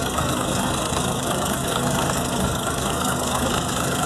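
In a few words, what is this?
boat engine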